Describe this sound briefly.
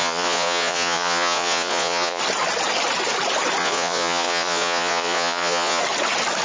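Stream water running steadily.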